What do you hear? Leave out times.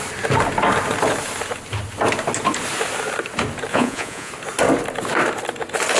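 Footsteps climbing old wooden stairs.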